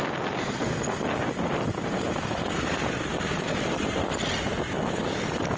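Heavy wind buffeting on the microphone of a camera on a moving motorcycle, with the rumble of the ride and passing traffic beneath it.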